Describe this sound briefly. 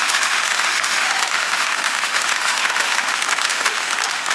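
Large football stadium crowd applauding: thousands of hands clapping at once in a dense, steady patter, with scattered voices among it.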